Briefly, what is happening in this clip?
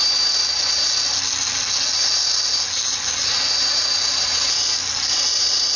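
Band saw running and cutting birch plywood: a steady, continuous whirring hiss.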